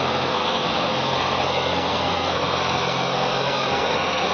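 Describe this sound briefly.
Swaraj 963 FE tractor's diesel engine running steadily under load while pulling a rotavator through grassy soil.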